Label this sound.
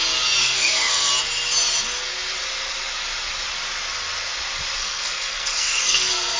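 angle grinder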